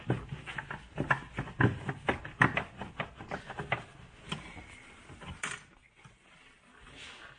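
Irregular clicks and knocks of a brake master cylinder and its plastic fluid reservoir being wiggled and worked loose from the brake servo, with one sharp click about five and a half seconds in.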